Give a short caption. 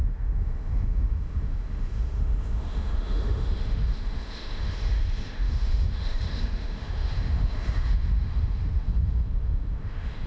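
Boeing 787 jet airliner climbing after takeoff: a steady, deep engine rumble.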